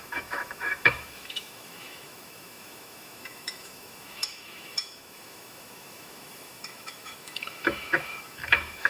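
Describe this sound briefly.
Small metal parts of a Homelite XP 1020 chainsaw's ignition breaker points clicking and clinking as they are fitted by hand.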